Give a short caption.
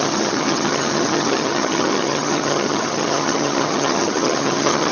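Steady rushing, hissing noise of a large pot of chicken stew boiling on a gas burner.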